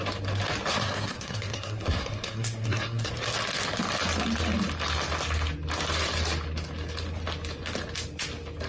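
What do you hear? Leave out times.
Plastic zip-top bags crinkling and rustling with many quick sharp crackles as they are handled and pressed shut, over a low steady hum.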